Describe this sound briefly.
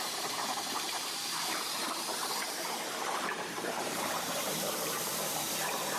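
CNC plasma table cutting metal plate: a steady, loud hiss from the plasma arc and its air, laced with rapid crackling.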